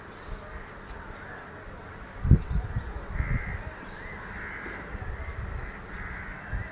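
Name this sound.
crow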